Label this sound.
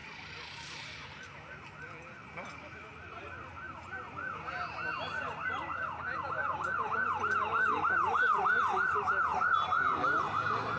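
siren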